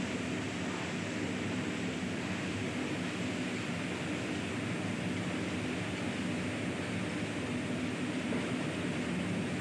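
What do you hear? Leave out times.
Lead rotary furnace plant running with its burner firing: a loud, steady, unchanging machine noise with a low hum.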